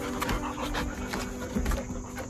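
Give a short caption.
Golden retriever panting close to the microphone, a steady run of rapid breaths.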